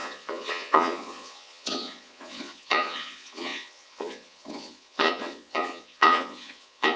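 A spatula stirring and scraping chopped tomatoes and chicken around a frying pan, in quick repeated strokes about one or two a second, with the food sizzling in the oil.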